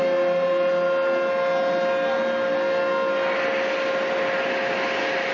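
A horn sounding one long steady note. About three seconds in, a loud rushing noise joins it.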